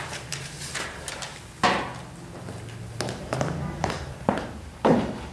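Irregular series of taps and knocks, with a few sharp, louder thumps about two seconds in and twice near the end.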